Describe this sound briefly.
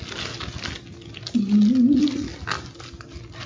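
Clear plastic flower sleeve crinkling and rustling in short crackles as a bouquet is unwrapped and its stems handled.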